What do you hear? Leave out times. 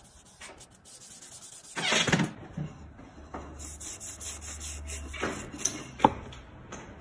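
A fabric pad rubbing shellac onto a wooden joint.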